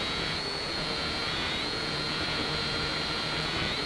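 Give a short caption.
Swann QuadForce quadcopter's electric motors and propellers whining, heard close up through the drone's own camera microphone.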